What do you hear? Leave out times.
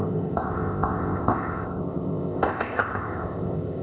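Fried okra slides from a kadai into a simmering curry in a pressure-cooker pot and is stirred in with a wooden spoon. Soft scrapes and scattered knocks of the pan and spoon against the pot sound over a steady low hum.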